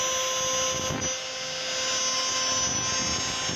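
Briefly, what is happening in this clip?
RT1325V CNC router's spindle running at speed while its bit cuts grooves in a wooden panel: a steady machine whine over the hiss and rasp of the cutting.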